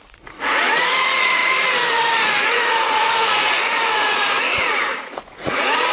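Stihl MSA 120 C battery-powered electric chainsaw starting up about half a second in and cutting a log. Its motor and chain make a steady whine that dips slightly in pitch as the chain bites into the wood. It stops briefly about four and a half seconds in and then starts again.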